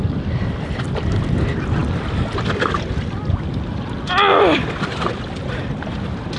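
Steady wind buffeting the microphone over water slapping a small boat's hull, with one short strained groan from the angler, falling in pitch, about halfway through.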